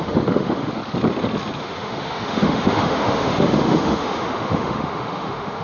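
Wind buffeting the microphone in uneven gusts over the rush of the sea.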